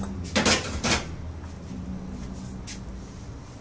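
Kitchenware being handled: two sharp knocks or clinks about a second in, then a fainter click near the end, over a low steady background.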